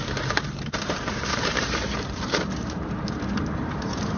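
Paper fast-food bag crinkling and rustling as a hand rummages inside it, in a run of irregular crackles.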